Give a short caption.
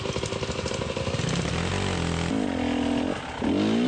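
Enduro dirt bike engine revving up and down over and over as it rides a rough trail.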